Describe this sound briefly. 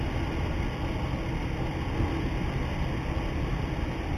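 Motorcycle engine running steadily at cruising speed, mixed with a steady rush of wind and road noise on the microphone.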